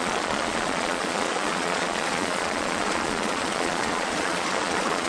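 A small rocky stream cascading over rocks below a stone footbridge: steady, even rushing water.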